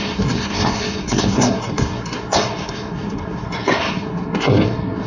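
Slices of Texas toast set down one at a time on a foil-lined metal baking sheet: about six light knocks, the loudest near the end.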